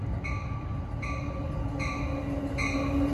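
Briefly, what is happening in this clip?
Bilevel passenger train approaching and running past on wet track.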